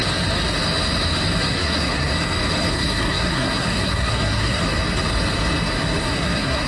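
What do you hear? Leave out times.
Narrow-gauge steam locomotive standing at a water crane taking on water, giving a steady hiss and rush throughout.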